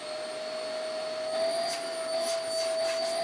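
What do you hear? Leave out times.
Hoover Eco G Turbo Power upright vacuum cleaner switched on: its motor comes up at once and runs with a steady hum and whine.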